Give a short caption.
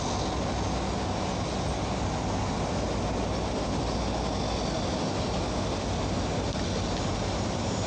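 Steady low outdoor rumble of distant rail and road traffic, with a few faint high chirps now and then.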